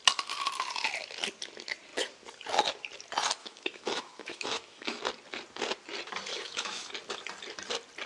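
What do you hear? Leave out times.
Crisp crunching of chonggak kimchi (whole young ponytail radish kimchi).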